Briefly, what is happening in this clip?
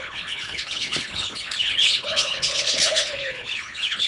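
Canaries chirping and twittering continuously in high, rapid notes.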